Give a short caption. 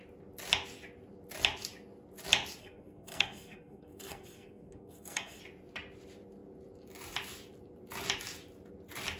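Kitchen knife dicing an onion on a plastic cutting board.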